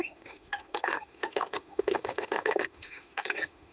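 Metal spoon stirring thick gram-flour batter in a glass bowl: irregular wet slaps and squelches with sharp clicks of the spoon against the glass, busiest in the middle.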